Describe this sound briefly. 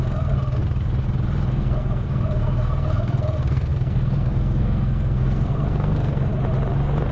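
ATV (quad bike) engine running steadily under way.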